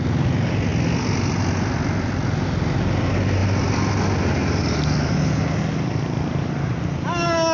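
Road traffic passing close by: car and motorcycle engines running and tyres on a concrete road. A loud steady tone starts near the end.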